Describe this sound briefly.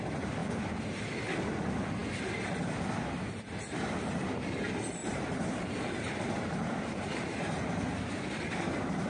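Loaded container wagons of a long, heavy freight train rolling past at speed close by: a steady, loud rumble of wheels on rail with occasional sharp knocks.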